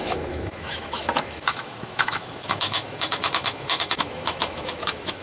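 Kitchen knife chopping chili peppers on a wooden cutting board: a quick run of sharp knocks of the blade on the wood, about four or five a second, starting about a second in.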